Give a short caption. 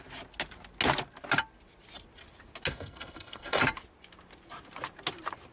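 Plastic retaining clips of a 2016 Dodge Dart's dashboard bezel, the cover around the touch-screen monitor and instrument cluster, snapping loose as the bezel is pried off with a plastic trim tool: about six separate sharp clicks and pops.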